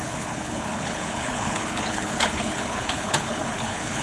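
Komatsu hydraulic excavator's diesel engine running under load as the bucket lifts soil out of the trench and swings it onto the spoil pile, with a steady hum. Two short sharp knocks, about a second apart, in the second half.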